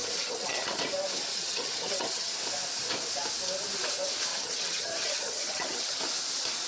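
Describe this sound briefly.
Food sizzling and hissing in a hot metal wok as it is stir-fried with a metal ladle.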